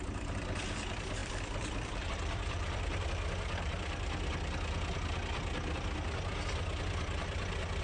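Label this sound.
tractor engine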